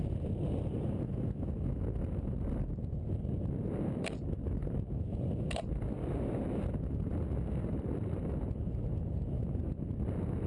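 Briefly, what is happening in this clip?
Airflow buffeting the microphone of a camera worn by a paraglider pilot in flight: a loud, steady low rush of wind.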